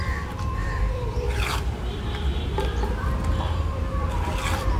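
A small hand trowel scraping through sand and cement mortar: two brief rasping strokes about three seconds apart.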